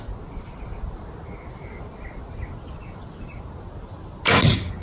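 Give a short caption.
Junxing Pharos II F261 recurve bow shot with its string unsilenced.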